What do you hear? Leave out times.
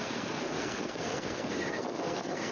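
Steady wind and road noise of a car driving along a road.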